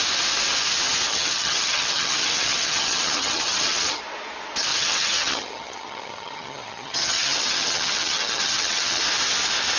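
Electric arc welding on steel, the arc crackling and sizzling in three runs that start and stop abruptly: a long one of about four seconds, a short burst of under a second, then another long one that starts about two-thirds of the way in.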